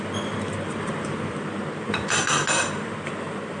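A spoon stirring puffed rice in a glass bowl, with a quick run of about four or five clinks of the spoon against the glass a little past halfway.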